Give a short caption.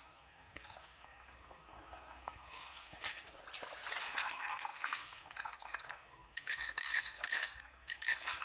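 Steady high-pitched drone of crickets, with scattered small water splashes and grass rustles as a fishing line is worked in a small water-filled hole in the mud.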